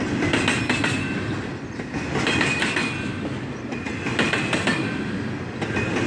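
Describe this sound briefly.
Double-stack intermodal freight cars rolling past.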